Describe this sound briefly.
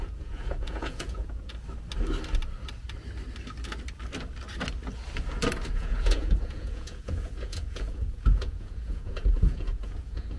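Handling noise in a furnace's sheet-metal blower compartment: scattered knocks, rattles and clicks of hands and wiring against the cabinet panels and blower housing.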